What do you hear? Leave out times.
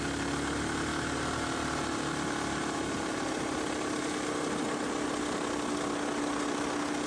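Predator engine on a four-wheeler running at full throttle through a 30 series torque converter, its note holding at one steady pitch for a long stretch as the converter shifts up and the revs settle around 4,000 rpm.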